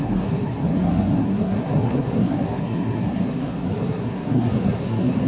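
Distant thunder rolling in a long, low rumble that swells again about two thirds of the way through.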